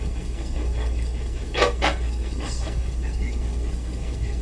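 Steady low hum, broken about two seconds in by two short noisy bursts in quick succession.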